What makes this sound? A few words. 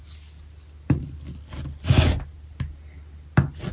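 rotary cutter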